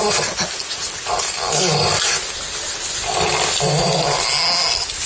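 A farrowing sow grunting: low grunts repeated several times, about a second apart, with a sharp click about two seconds in.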